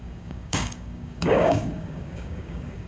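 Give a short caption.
AASD-15A AC servo drive giving a faint, steady whine, the trilling noise it makes when its ground connection is missing.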